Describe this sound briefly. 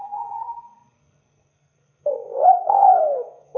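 Spotted dove cooing.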